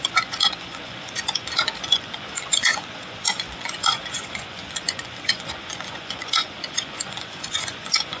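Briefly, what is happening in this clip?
Raindrops and drips striking a hard surface close to the microphone, making irregular sharp ticks and plinks of varying loudness, over a faint hiss of rain.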